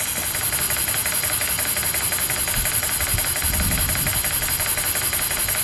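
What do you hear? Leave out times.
Small model mill engine running steadily on compressed air, its exhaust giving a rapid, even puffing over a strong hiss as it drives a toy Ferris wheel by belt.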